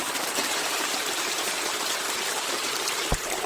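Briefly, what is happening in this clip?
Creek water rushing over rocks and through an aluminium gold sluice box: a steady splashing rush.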